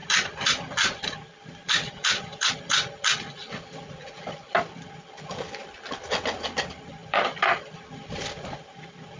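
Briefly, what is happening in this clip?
Kitchen knife chopping lemongrass into thin rings on a wooden cutting board.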